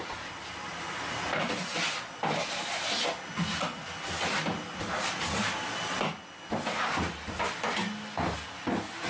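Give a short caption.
Henry cylinder vacuum cleaner running, a steady loud whoosh of suction.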